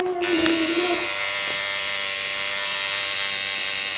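Coil tattoo machine buzzing steadily as it needles ink into skin. It cuts back in less than half a second in, after a brief stop.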